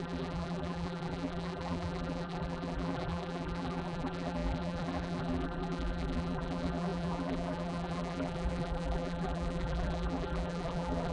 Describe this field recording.
Recorded with Zoom H6 under bridge along the canal across from the steam releasing factory.